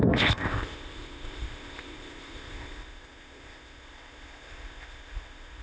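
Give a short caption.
Water rushing down a canyon waterfall chute.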